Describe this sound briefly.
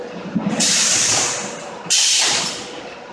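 Concrete-block production line machinery at the stacker and roller conveyor handling boards of fresh blocks: a steady machine hum with a run of metallic clanks and knocks.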